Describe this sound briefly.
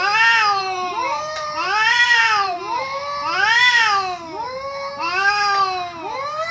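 Two cats in a face-off yowling at each other.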